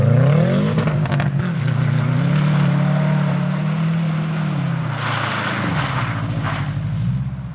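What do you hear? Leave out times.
2012 Subaru WRX's turbocharged 2.5-litre flat-four engine revving up and down repeatedly as the car's wheels spin and churn through deep snow. The engine pitch swings up and falls away several times.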